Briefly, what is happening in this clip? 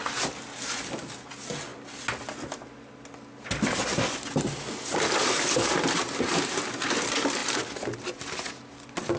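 Cardboard box and packing being handled.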